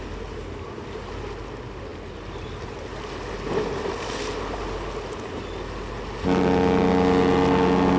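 Harmony of the Seas cruise ship's horn sounds about two-thirds of the way in: a sudden, loud, deep, steady chord of several tones, held to the end. Before it, wind on the microphone and a low rumble.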